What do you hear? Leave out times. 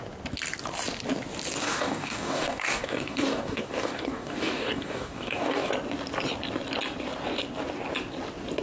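Close-miked chewing of a mouthful of pan pizza crust: many short crisp crunches and wet mouth clicks, some louder bites now and then.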